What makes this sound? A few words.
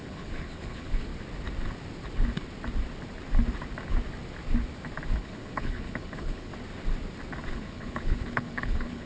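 footsteps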